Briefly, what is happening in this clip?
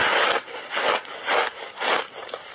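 Refrozen ice chunks being bitten and chewed close to the microphones.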